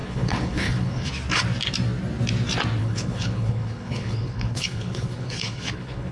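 Dry coconut husk fibres crackling and snapping as a baby monkey picks and tugs at them, a scatter of short, sharp crackles at uneven intervals over a steady low hum.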